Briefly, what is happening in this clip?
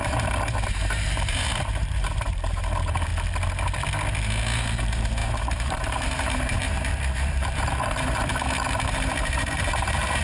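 Four-wheeler (ATV) engine running and revving as it is ridden over a bumpy dirt trail, heard up close from a camera mounted on the quad's handlebars, with the pitch and level shifting with the throttle.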